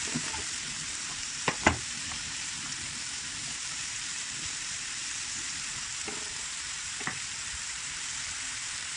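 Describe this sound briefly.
Chopped onions sizzling as they fry in oil in a non-stick frying pan, with now and then a knock of the spatula against the pan.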